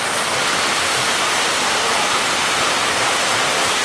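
Surf breaking along the shore, a steady rushing noise without let-up.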